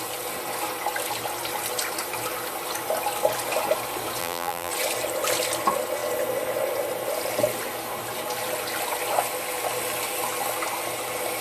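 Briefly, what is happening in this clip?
Water running from a tap into a sink, with small irregular splashes as hands scoop it and rub the face to rinse off a face scrub.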